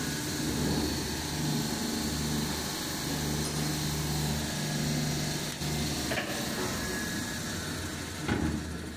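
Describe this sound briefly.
Stainless-steel vertical band saw running with no cut.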